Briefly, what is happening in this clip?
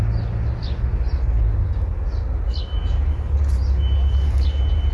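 Outdoor ambience of small birds chirping in short high calls over a steady low rumble.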